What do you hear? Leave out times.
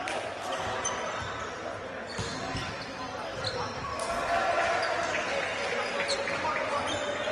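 Indoor volleyball match in a large echoing hall: players shouting and calling to each other through the rally and between points, with the sharp smack of ball hits and the ball bouncing on the wooden floor.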